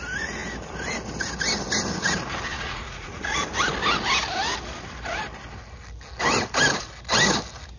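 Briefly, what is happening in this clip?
Losi King Sling electric RC monster truck's motor and drivetrain whining, rising and falling in pitch with the throttle as it slides on dirt, with gritty bursts of tyre noise.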